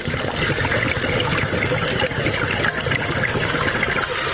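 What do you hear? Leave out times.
Underwater bubbling and gurgling from scuba divers' exhaled air, with irregular crackles over a low rumble.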